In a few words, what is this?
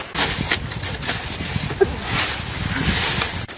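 stream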